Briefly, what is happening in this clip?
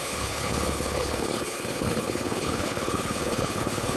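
Electric mixer running steadily, whipping cream for a cake.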